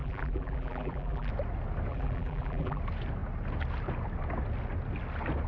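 Wind buffeting the microphone in a steady low rumble, with water lapping and splashing in small irregular bursts against a moving kayak's plastic hull.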